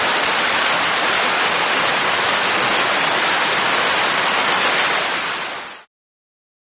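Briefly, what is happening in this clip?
Steady rush of wind over the built-in microphone of an Insta360 One X action camera carried on a bicycle at high speed.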